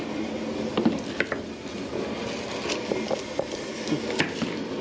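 Scattered sharp knocks of a knife chopping on a wooden cutting board, over a steady rushing hiss from the lit propane burner under the boil pot.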